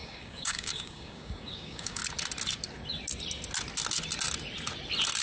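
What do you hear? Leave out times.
Quick, irregular wet clicks and squelches as fingers work through the soft flesh of a large freshwater mussel and small round beads click together in the palm.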